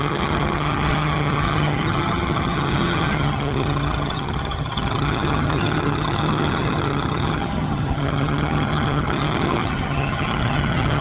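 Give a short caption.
Kubota M6040SU tractor's four-cylinder diesel engine running under load as it pushes mud with its front blade, its pitch rising and falling again and again as the engine works. The wheels churn through the wet paddy mud.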